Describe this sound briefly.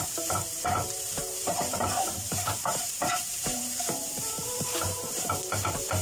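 Wooden spatula stirring and scraping shredded chicken around a non-stick frying pan, with irregular scrapes and taps against the pan over a steady sizzle of the chicken frying.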